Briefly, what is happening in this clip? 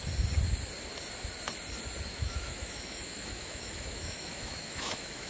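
Steady high-pitched drone of insects in surrounding vegetation.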